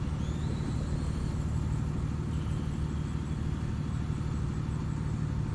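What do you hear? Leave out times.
Bucket truck's engine running steadily to power the hydraulic boom as the bucket is raised.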